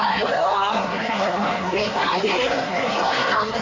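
Several people talking at once: close, overlapping chatter in a room.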